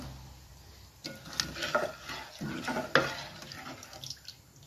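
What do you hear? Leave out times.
A spoon stirring milk and vermicelli in a cooking pot: liquid sloshing and dripping, with scattered faint clicks of the spoon against the pot.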